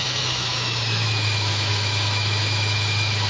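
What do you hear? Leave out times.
Engine fitted with a belt-driven Whiplash centrifugal supercharger, running just after starting, with a high supercharger whine over the engine note.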